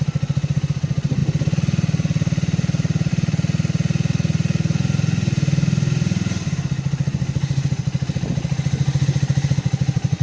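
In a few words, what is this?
motorcycle engine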